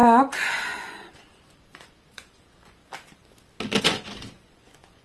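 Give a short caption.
Tarot cards being handled and drawn from a deck: faint scattered clicks and rustles.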